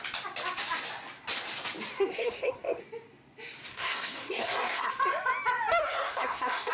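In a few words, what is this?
dog claws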